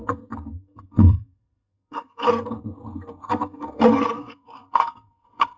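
Common myna moving about inside a wooden nest box: irregular scratching and scraping on the wood and dry nest grass, broken by sharp knocks, one about a second in and the loudest about four seconds in.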